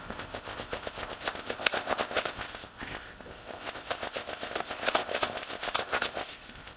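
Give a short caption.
Wet squishing and squelching of thick soap foam as hands squeeze and knead a bar of soap in a basin of soapy water, with a dense crackle of small irregular clicks and some sloshing.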